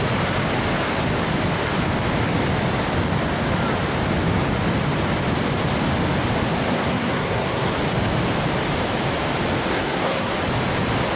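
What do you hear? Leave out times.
Steady wash of surf breaking and running up a sandy beach.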